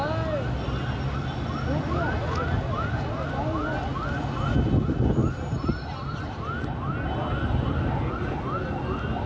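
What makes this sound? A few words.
siren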